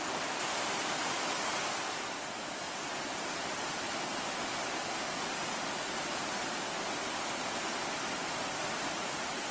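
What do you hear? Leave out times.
Floodwater rushing through granite boulders, a creek swollen by heavy rain, making a steady rush of rapids and whitewater.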